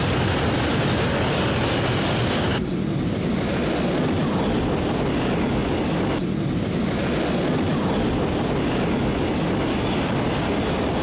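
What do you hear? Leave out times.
Shinkansen bullet trains passing at speed: a loud, continuous rush of air and wheel noise.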